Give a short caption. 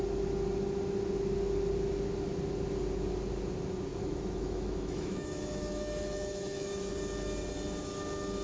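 Philicam F3 CNC router working a wood-grain panel: a steady, high spindle whine over the noise of dust extraction.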